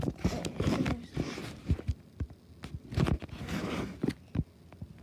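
Handling noise from a handheld phone being moved: several dull thumps, the loudest about a third of a second and three seconds in, with rustling between them.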